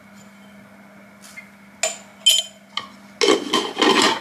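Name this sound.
water pouring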